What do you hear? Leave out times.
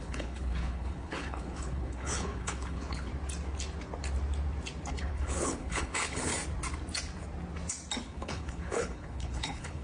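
Close-up eating sounds of spicy braised fish: wet chewing and mouth noises, with chopsticks clicking against the fish and bowl.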